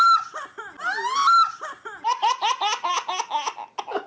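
A high, rising squeal heard twice, identical each time as if looped, then from about two seconds in a baby laughing hard in rapid, high-pitched bursts.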